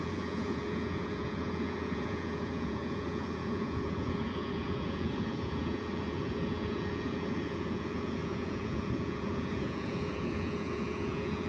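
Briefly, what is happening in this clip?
Foton dump truck's diesel engine running steadily with a steady whine while its hydraulic hoist raises the tipper body.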